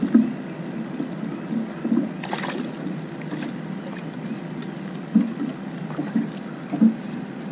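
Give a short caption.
Water lapping against a boat hull.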